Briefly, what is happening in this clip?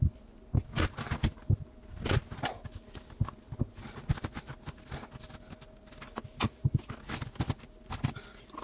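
Thin plastic vapour-barrier sheeting crinkling and rustling as it is handled and pressed into place, with a dozen or so sharp, irregular snaps and clicks scattered through. A faint steady hum sits underneath.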